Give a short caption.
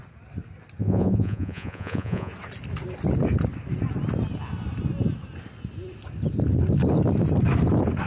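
Dogs playing rough at close range.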